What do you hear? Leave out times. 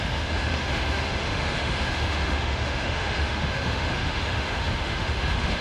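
Freight wagons (tank cars, gondolas and boxcars) rolling past close by: a steady rumble and clatter of wheels on the rails.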